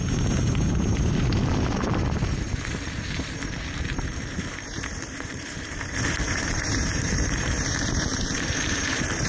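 Tyre of a Gotway MSuper3 electric unicycle rolling over a gravel path with a crackling crunch, under wind rumbling on the microphone. It eases off in the middle and picks up again toward the end.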